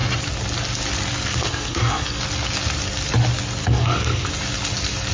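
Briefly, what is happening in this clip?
Diced tomatoes and minced garlic sizzling in butter and oil in a frying pan, with a spatula scraping and knocking against the pan several times as they are stirred.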